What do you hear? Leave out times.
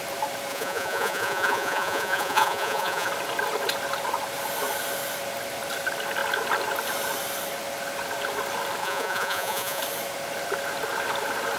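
Underwater scuba breathing through a regulator.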